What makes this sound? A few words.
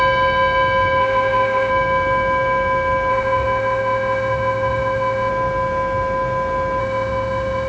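bell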